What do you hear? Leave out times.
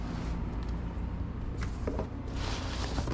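Steady low hum of pizza-shop kitchen machinery, with scattered knocks, scrapes and clicks as a pizza is cut with a long knife and cardboard pizza boxes are handled and closed.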